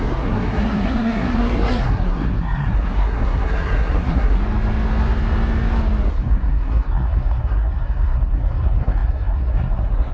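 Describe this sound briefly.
A Mazda NC Miata's 2.0-litre four-cylinder engine accelerating hard under full throttle.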